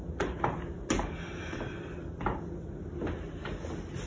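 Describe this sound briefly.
Scattered, uneven knocks and taps: dress-shoe footsteps on a hardwood floor and the handling of papers and a cardboard box, in a small quiet room.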